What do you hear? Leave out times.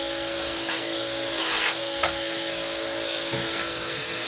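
Electric dog grooming clippers with a #7 blade running steadily with a buzzing hum while shaving the coat, with scattered light clicks.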